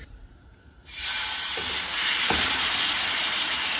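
A marinated salmon fillet laid into a hot oiled pan starts sizzling about a second in: a sudden onset, then a loud, steady frying hiss.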